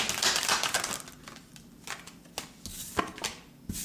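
A deck of tarot cards being shuffled by hand: a quick run of soft card slaps and riffles for about the first second, then only a few scattered taps as the cards are handled.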